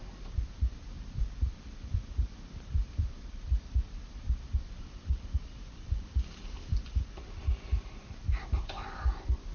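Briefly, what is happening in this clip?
Heartbeat heard through a stethoscope: steady, regular low thuds with a muffled quality.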